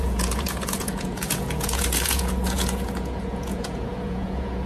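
A plastic snack wrapper crinkling and crackling as it is handled and turned over. The crackles come in a dense run from about half a second in to about the middle, with scattered ticks after, over a steady low hum.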